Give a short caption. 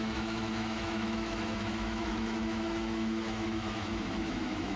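Dirt bike engine held at high, steady revs while its rear wheel spins in a smoking burnout.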